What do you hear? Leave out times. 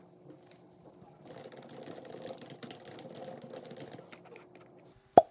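Typing on a low-profile computer keyboard, with mouse clicks: irregular light keystrokes over a faint steady hum.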